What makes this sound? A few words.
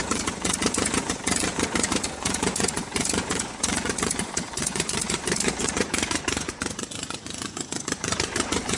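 aircraft engine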